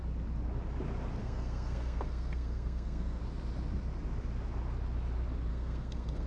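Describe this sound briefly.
A fishing boat's engine runs with a steady low drone, under wind buffeting the microphone and sea water washing against the hull.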